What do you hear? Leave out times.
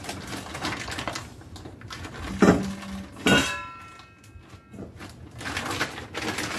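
Kitchen handling noise as chicken legs are portioned out for freezer meals: scattered clicks, rustling and light clatter.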